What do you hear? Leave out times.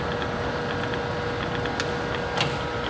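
Mori Seiki MS-850 engine lathe running under power cross feed: a steady gear whine with light regular ticking.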